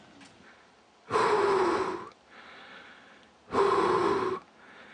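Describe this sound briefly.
Heavy breathing of a cyclist close to the microphone.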